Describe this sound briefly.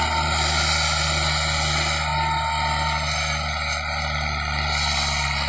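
Mahindra Arjun Ultra 555 tractor's diesel engine running steadily under load as it pulls a trailer loaded with sugarcane, its pitch holding constant.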